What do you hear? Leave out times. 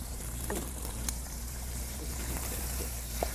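Flour-dredged chicken cutlets sizzling in hot oil in a skillet.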